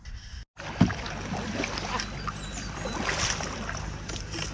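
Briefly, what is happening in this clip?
Kayak being paddled: double-bladed paddles dipping and splashing water in irregular small splashes and clicks, with a steady low rumble of wind on the microphone.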